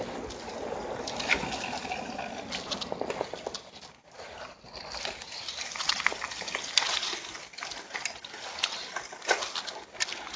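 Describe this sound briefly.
Bicycle tyres rolling over a wet road, with a wet hiss and many small clicks and rattles from the bike.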